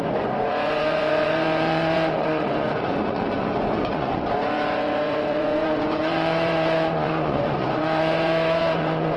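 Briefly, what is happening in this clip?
Volkswagen Gol rally car's engine heard from inside the caged cabin at full effort on a dirt stage. It revs up and drops back over and over, with a steadier stretch later on.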